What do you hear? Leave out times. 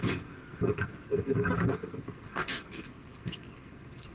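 Parts of a vacuum cleaner motor being handled and fitted back together by hand.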